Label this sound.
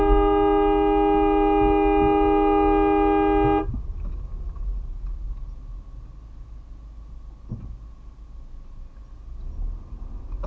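car horn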